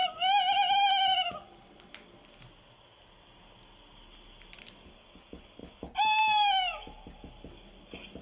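A man's vocal impression of a tawny owl's twit-twoo call: two high hooting calls about five seconds apart. The first is held and wavers for just over a second; the second is shorter and falls in pitch.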